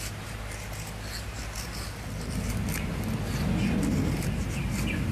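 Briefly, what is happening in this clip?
Fixed-blade knife shaving thin curls off a stick of dry split wood to make a feather stick.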